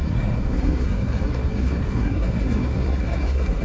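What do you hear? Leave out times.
Airbus A320 jet engines heard from inside the cabin.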